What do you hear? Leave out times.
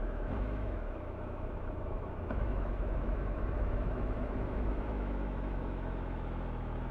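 Motorcycle engine running on the move under a low rumble of wind on the microphone.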